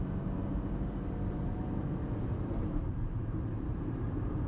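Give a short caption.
Tata Punch's 1.2-litre naturally aspirated three-cylinder petrol engine heard from inside the cabin under hard acceleration in a 0–100 km/h run.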